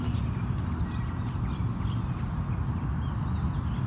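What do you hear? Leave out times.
Outdoor ambience of birds chirping and calling over a steady low rumble and a constant thin high-pitched hiss.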